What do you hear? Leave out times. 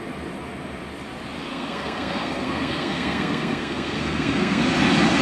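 Jet airliner flying low overhead.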